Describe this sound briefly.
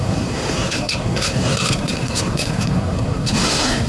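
Light, irregular clicks and taps from handling a small winter ice-fishing rod and its spool reel.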